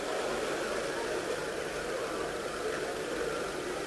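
Steady hiss of background noise from an old recording, with no speech or distinct events.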